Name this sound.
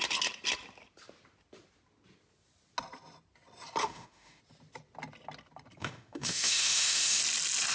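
water tap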